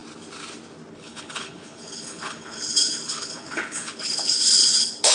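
A hand-held vegetable peeler shaving the skin off a green apple in long strips: soft, repeated scraping that grows louder about two seconds in. Near the end comes a short, loud scrape that stops abruptly.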